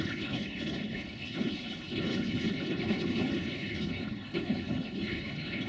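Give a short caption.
Container freight train wagons rolling past, their wheels clicking rhythmically over rail joints.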